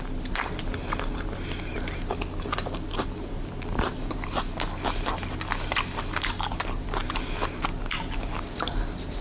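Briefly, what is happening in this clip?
Close-up biting and chewing of a toasted sandwich: irregular crunches and wet mouth clicks picked up by a clip-on microphone at the eater's chest, over a steady low hum.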